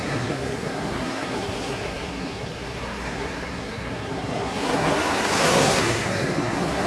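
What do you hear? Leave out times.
Sea waves washing onto a beach.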